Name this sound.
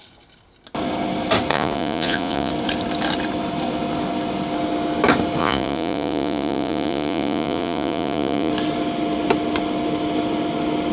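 cooking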